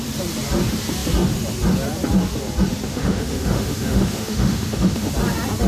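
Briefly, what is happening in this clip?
Steam rack locomotive working, with loud steam hiss over a steady rhythm of exhaust beats.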